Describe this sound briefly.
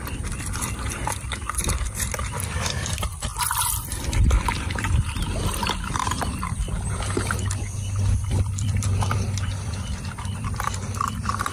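Retriever puppies standing in shallow water and eating dry kibble from a steel bowl.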